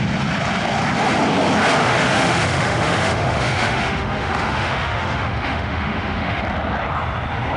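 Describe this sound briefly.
F-16 Fighting Falcon (Block 52, Pratt & Whitney F100 turbofan) taking off and climbing away in afterburner.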